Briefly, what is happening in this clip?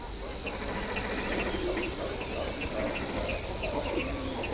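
Wetland wildlife ambience of insects and birds.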